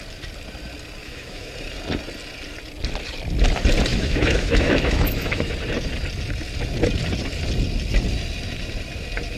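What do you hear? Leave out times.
Mountain bike rolling fast down a rocky dirt trail: wind rumbling over the microphone in swells that rise and fall with speed, over the crunch of tyres on gravel and the rattle of the bike.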